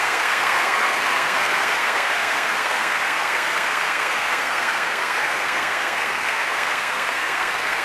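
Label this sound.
applause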